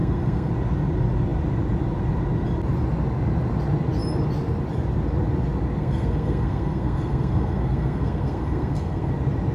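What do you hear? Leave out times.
Dubai Metro train running on its elevated track, heard from inside the carriage: a steady rumble of wheels and motors.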